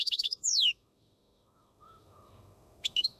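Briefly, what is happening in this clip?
Wild-caught European goldfinch singing: long phrases of rapid, high twittering trills and chirps, broken by short pauses.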